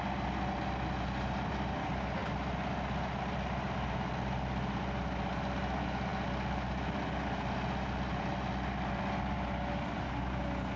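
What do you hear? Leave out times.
Kobelco crawler excavator's diesel engine running steadily as it loads soil into a dump truck.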